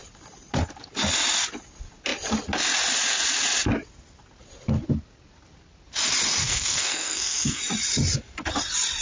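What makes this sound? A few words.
spray can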